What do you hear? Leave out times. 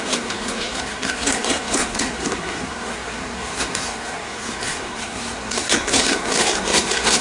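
Rolling pizza cutter wheel pressed through baked pizza crust onto a wooden plate, giving runs of fast crackling clicks in several passes.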